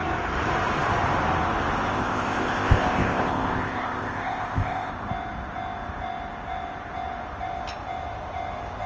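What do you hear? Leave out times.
Japanese level-crossing alarm ringing steadily while a red-and-cream Kintetsu Minami-Osaka Line electric train passes over the crossing.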